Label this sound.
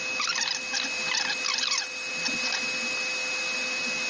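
background hiss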